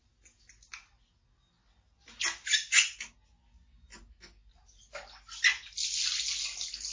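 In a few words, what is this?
water splashing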